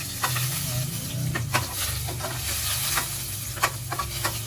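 Garlic sizzling in hot oil in a stainless steel frying pan, while a metal spatula stirs it, clicking and scraping against the pan several times.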